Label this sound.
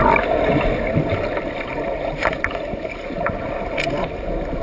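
underwater water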